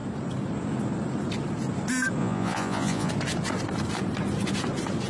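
Steady background hiss; a brief pitched tone a little over one and a half seconds in, then a run of sharp, irregular clicks or taps, several a second.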